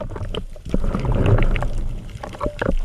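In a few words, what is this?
water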